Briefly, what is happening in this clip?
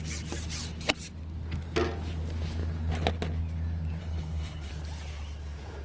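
Carbon fishing pole being handled while a hooked carp is played.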